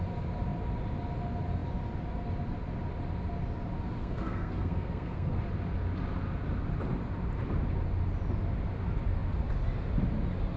中山區桓安里, Taipei City - Walking in the alley
Walking in the alley, Walking through the market, Road repair and construction site noise
Sony PCM D50+ Soundman OKM II